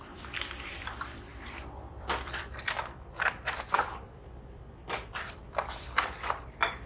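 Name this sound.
crackling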